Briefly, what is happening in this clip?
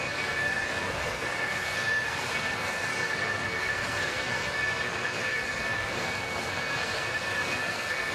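F-4EJ Phantom jets' twin J79 turbojet engines running at idle on the apron: a steady jet roar carrying a constant high whine.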